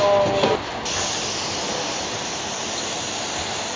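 Stainless-steel pump sprayer misting liquid in one long, steady hiss that starts about a second in.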